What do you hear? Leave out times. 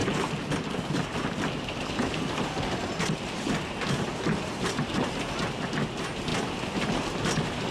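The Whip amusement ride's cars rumbling and rattling around their track.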